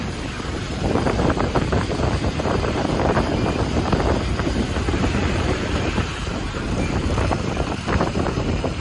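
Motorcycle riding along a mountain road: steady engine and road noise with wind on the microphone, getting louder about a second in.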